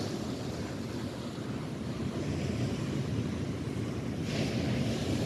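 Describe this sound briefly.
Lake Erie waves rolling in and breaking on the shore in a continuous wash of surf, swelling and easing, with wind buffeting the microphone.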